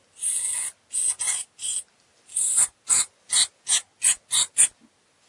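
Aerosol spray can hissing in about eleven short squirts, the first few longer and the rest quick, about three a second, as thinner is sprayed onto the lock oil on the gears of a GU multipoint lock so that the oil runs thinner and spreads better.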